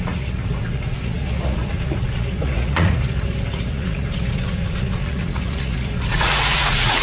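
A single sharp knock on the counter about three seconds in. Near the end comes a rustling, crinkling sweep of aluminium foil being pulled off its roll, then a smaller knock, all over a steady low kitchen hum.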